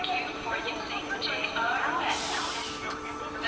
Kansai International Airport, Osaka - train station voices
Osaka Prefecture, Japan